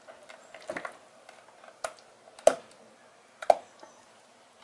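A spatula scraping and knocking against the rim of a stainless steel pot, a few sharp separate knocks, as the last of the gelatine is scraped out into the bowl.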